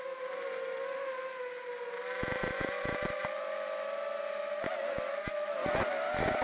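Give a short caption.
A ZMR250 racing quadcopter's brushless motors and props whine steadily, heard through its onboard camera. The pitch wavers slightly as the throttle changes.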